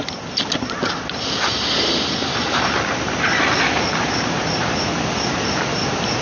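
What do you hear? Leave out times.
Crickets chirping.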